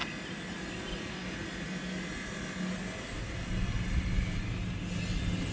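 A steady low hum under a wash of outdoor noise, growing slightly rougher in the low end near the end.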